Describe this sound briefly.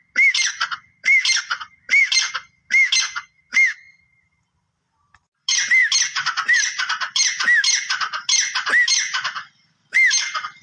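Grey francolin calling.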